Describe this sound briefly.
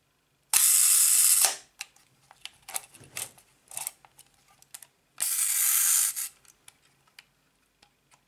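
Zorki 4 35mm rangefinder camera being cocked and fired by hand.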